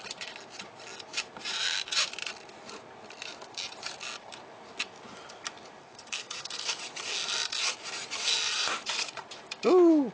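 Flat-blade screwdriver scraping and prying at a scored plastic snap-on clip on a projection-TV lens array: clicks and scratchy scraping, twice. A sharp snap near the end as the clip breaks free, followed by a short vocal exclamation.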